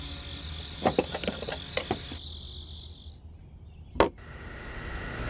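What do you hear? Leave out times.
Light clicks and taps of a small plastic fuel-tank cap being twisted open on a miniature model engine, over a steady high whine.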